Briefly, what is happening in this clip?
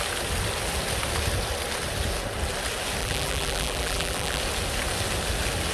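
Ground-level plaza fountain jets spraying up from the pavement and splashing back down, a steady rush of water, with wind rumbling on the microphone.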